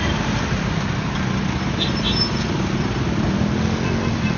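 Motorcycle engine running steadily at low speed in dense city traffic, with the engines of surrounding cars, buses and motorbikes mixed in as a continuous low traffic noise.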